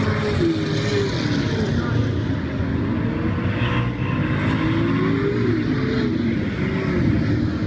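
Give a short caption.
Several speedway saloon race cars' engines running together on a dirt oval, their pitch rising and falling as they rev and pass.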